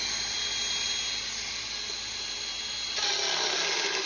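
Makita cordless flush cutter's small grinding wheel running and cutting through a piece about one inch thick: a steady high whine with grinding noise, growing louder and rougher about two and a half seconds in.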